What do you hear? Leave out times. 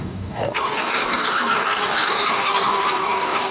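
Wading through shallow swamp water and pulling reeds: splashing, sloshing and the crackle and rustle of reed stems.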